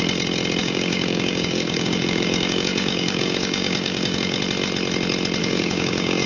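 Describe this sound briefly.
Gas chainsaw idling with a rapid, even putter.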